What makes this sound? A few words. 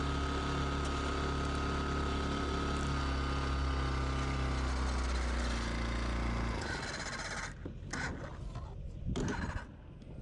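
outboard motor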